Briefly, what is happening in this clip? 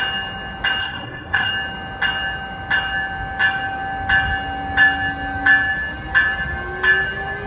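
Amtrak ACS-64 electric locomotive pulling out of a station.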